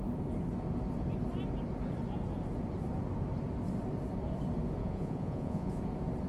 Berlin Wall of Sound, Teltowkanal Factory Noise 080909
Berlin, Germany